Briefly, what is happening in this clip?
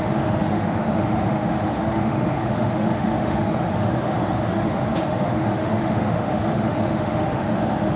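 Steady cabin drone of a Boeing 767-400ER in cruise flight: engine and airflow noise heard from inside the cabin.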